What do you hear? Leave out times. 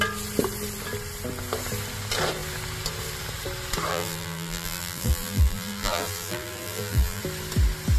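Chicken, tomato and kamias sizzling in a steel wok, with a steady frying hiss and a metal spatula scraping and knocking against the pan now and then as the food is stirred.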